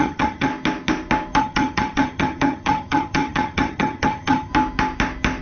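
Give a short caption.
Small sledgehammer striking the hub of a Jeep 4.0 inline-six's harmonic balancer, tapping it onto the crankshaft snout. A few separate knocks come first.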